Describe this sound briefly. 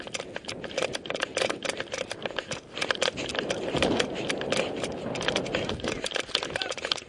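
Handling noise from a body-worn ContourHD action camera as its wearer runs and turns: a dense, irregular rattle of taps and knocks on the camera and its mount, over a steady rushing noise.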